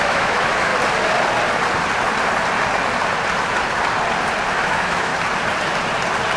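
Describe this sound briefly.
Audience applauding steadily in a concert hall.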